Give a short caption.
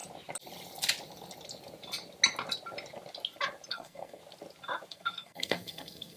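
Kitchen cookware sounds: a spatula stirring and knocking in a stainless-steel saucepan, and glass food containers clinking as they are handled. The result is a string of separate clinks, knocks and scrapes, a few of them sharply louder.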